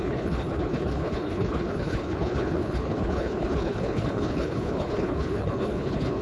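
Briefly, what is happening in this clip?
Loaded sugarcane bins of a narrow-gauge cane train rolling past in a steady rumble, with the clickety-clack of wheels over rail joints and scattered metallic clicks.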